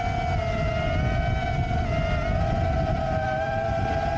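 FPV quadcopter's brushless motors and propellers whining steadily as heard from its onboard camera, the pitch wavering slightly with throttle, over a rough wind rumble on the microphone.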